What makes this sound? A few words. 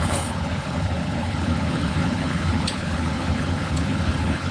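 cutlery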